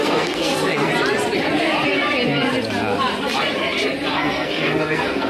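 Many people talking at once in a busy indoor hall: overlapping, indistinct conversation.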